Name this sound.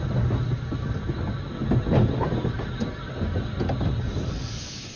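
steam locomotive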